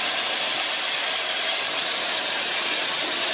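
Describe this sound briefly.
Plasma torch of a Peddinghaus HSFDB 2500 B CNC plate processor cutting steel plate: a steady, loud, high hiss with a faint thin whistle above it.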